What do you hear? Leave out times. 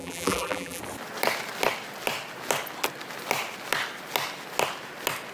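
Schrade Makhaira brush sword chopping into a dead tree trunk, blade striking wood.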